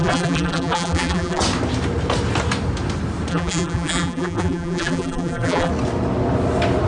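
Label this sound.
footsteps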